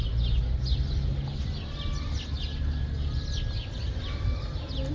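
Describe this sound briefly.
Small birds chirping over and over, short high calls throughout, above a steady low rumble.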